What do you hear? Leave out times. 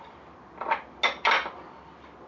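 Steel ring spanner clinking against the rear axle nut and the metal around it as it is fitted and worked: about five short groups of sharp metallic clinks with quiet between.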